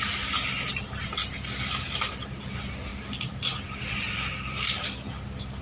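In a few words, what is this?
paper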